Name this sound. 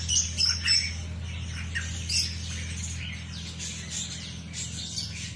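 duckling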